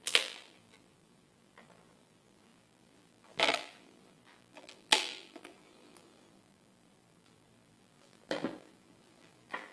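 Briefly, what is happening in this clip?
Handling noise from aluminium tracking gauge bars as plugs are pulled from them: a handful of separate sharp clicks and knocks.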